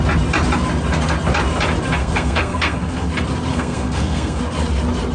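Mine car train running on rails: a steady low motor hum with rapid, irregular clacking of the cars over the track.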